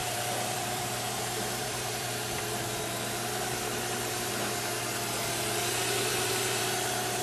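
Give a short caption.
2006 Nissan Altima's 3.5-litre V6 (VQ35DE) idling steadily.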